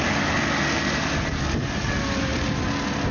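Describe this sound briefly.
Bobcat E45 mini excavator's diesel engine running under load while its hydraulic brush cutter spins and cuts through brush and saplings. A steady hum runs under a whine that sags in pitch and recovers several times as the cutter bites into the growth.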